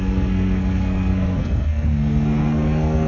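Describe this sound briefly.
Can-Am Spyder F3's three-cylinder engine running hard under the rider.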